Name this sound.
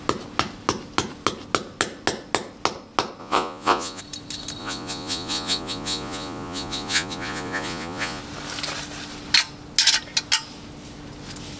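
hammer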